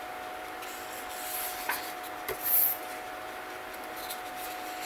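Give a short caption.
Paper rustling as a comic book page is turned by hand.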